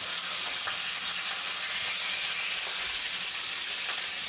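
Bacon strips sizzling steadily in a frying pan, with a faint low hum underneath.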